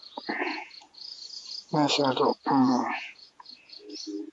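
Crickets chirping in a steady, even rhythm of about five chirps a second. A man's low voice speaks briefly about two seconds in and is the loudest sound.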